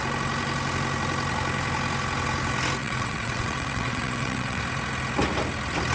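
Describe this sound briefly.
JCB 3DX backhoe loader's diesel engine running steadily.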